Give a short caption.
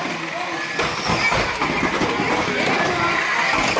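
Overlapping voices of spectators chattering and calling over radio-controlled banger cars racing, with scattered sharp knocks and clatters as the cars hit each other and the track barriers.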